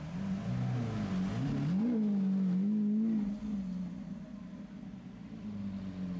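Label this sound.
car engine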